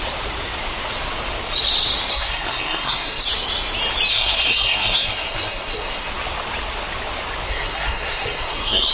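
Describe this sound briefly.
Small birds chirping in several bouts of quick high calls, over a steady background hiss.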